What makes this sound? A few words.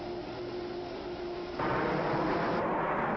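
train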